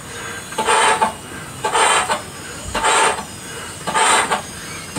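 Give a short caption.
A person blowing up a clear latex balloon by mouth.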